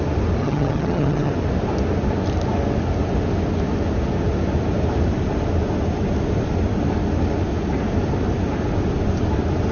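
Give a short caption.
Steady low mechanical rumble heard while riding a long escalator down into a deep underground railway station, the escalator's drive and the station's machinery running evenly.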